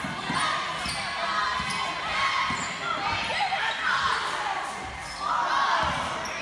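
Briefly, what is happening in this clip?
A basketball bouncing on a hardwood gym floor amid voices that echo in the hall.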